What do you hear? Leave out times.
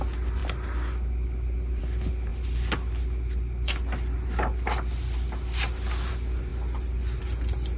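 Lego bricks and their packaging being handled: scattered light clicks and rustles over a steady low hum.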